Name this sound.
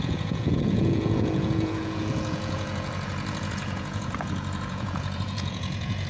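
engine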